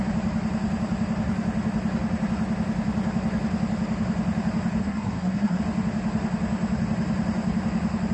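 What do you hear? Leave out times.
CSX diesel-electric locomotives standing and idling with a steady low throb.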